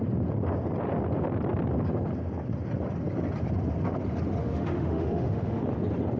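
Steady wind rush on a helmet-mounted microphone on a moving motorcycle, with the motorcycle's engine and tyre noise underneath.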